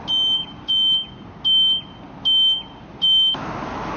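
Self-serve car wash payment keypad beeping as its keys are pressed: five short, high beeps about three quarters of a second apart.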